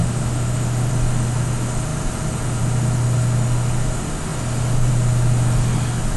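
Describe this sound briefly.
Steady low hum over a light hiss, the background noise of a recording microphone with no other activity.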